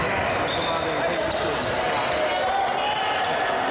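Basketball being dribbled on a hardwood gym floor, with short high squeaks and players' and spectators' voices, all echoing in the large gym.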